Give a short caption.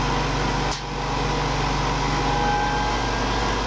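Steady machine-shop noise from metal machining in the background, with a constant hum, over a Toycen Tradesman DC bench grinder running its two 8-inch CBN wheels smoothly at about 3000 rpm with just a little breeze of air.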